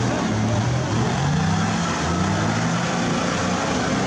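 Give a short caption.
Toyota Land Cruiser engine revved hard while the vehicle is bogged in deep mud.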